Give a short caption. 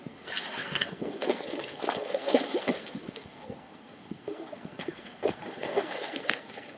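Hooked pacu thrashing and splashing at the surface in irregular bursts of water noise while it is held at the bank.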